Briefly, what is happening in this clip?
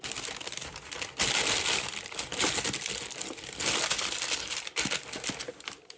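A sheet of baking paper rustling and crinkling as it is handled.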